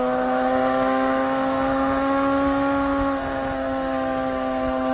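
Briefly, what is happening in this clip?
Kawasaki ZX-6R's inline-four engine heard from the rider's seat, running at steady cruising revs.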